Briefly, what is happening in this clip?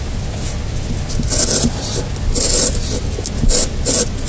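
Blade of a compass-type circle cutter scoring round through paper.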